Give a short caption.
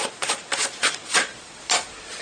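A tarot deck being shuffled by hand.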